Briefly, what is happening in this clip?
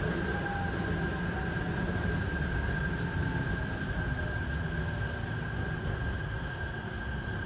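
Keisei electric commuter train running and slowing into a station, heard from inside the driver's cab: a steady rumble of wheels on rails with a steady whine over it.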